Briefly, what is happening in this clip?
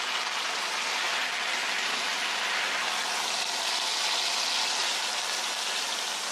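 Beef steak sizzling in hot oil in an iron frying pan.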